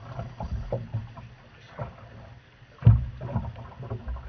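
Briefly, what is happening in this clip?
Water slapping against a drift boat's hull, with many irregular knocks and thumps in the boat.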